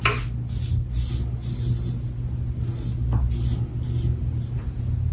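Blackland Blackbird stainless steel open-comb safety razor scraping across lathered stubble in short, faint strokes, about two a second, with a brief pause about halfway through.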